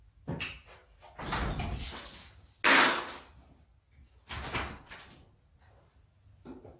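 A door being opened and shut, with a sharp bang about two and a half seconds in and several softer knocks and rustles before and after.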